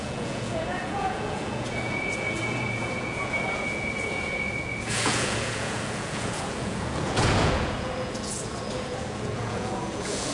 Medellin Metro Walla Calm FormatA
Walla from a Medellin's metro station in a calm day Ambisonics Format A. Recorded with Zoom H3-VR.
Ambience, Waiting-Subway, Subway, Walla, Metro-Calm, Crowd